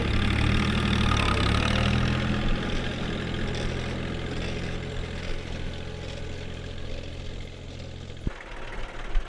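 Ford 1720 compact tractor's diesel engine running steadily under load as it pulls a four-row planter past. The engine note cuts off suddenly about eight seconds in, leaving a rougher, less tuneful rumble.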